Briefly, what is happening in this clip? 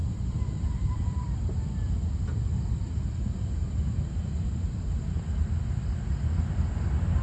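Dusk outdoor ambience: a steady high insect chorus over a low, even rumble, with a few faint short chirps.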